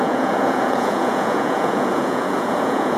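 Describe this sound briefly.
Steady rushing and churning of water from a pilot boat's bow wave and wake as it runs fast alongside a ship's hull.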